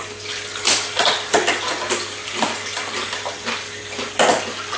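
Water trickling from a toy sink's tap with a faint steady hum, broken by several sharp crunches as crispy deep-fried gujiya are bitten, the loudest near the end.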